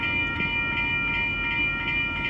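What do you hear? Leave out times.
Railroad grade-crossing warning bell ringing steadily in a rapid, even rhythm, over the low rumble of an approaching train.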